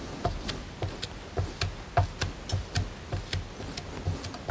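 A white sponge dabbed repeatedly onto melted encaustic wax on card, making faint, quick ticks, about three or four a second.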